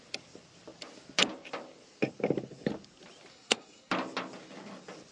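RAILBLAZA Titan suction mount and action camera being handled and fitted together against a car's rear window glass: an irregular run of sharp clicks and knocks, some in quick clusters.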